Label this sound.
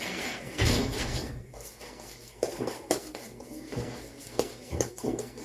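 razor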